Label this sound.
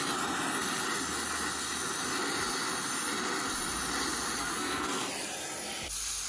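refrigerant release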